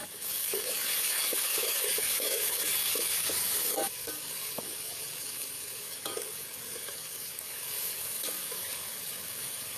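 Chopped tomatoes dropped into hot oil and fried onions in an aluminium pot, sizzling loudly for about four seconds. The sizzle then settles lower, with the scrape and clink of a metal spoon stirring against the pot.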